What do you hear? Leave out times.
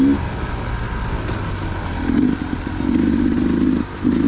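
Dirt bike engine pulling along a trail.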